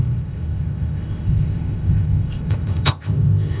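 A low, steady mechanical hum, with a single sharp click about three seconds in.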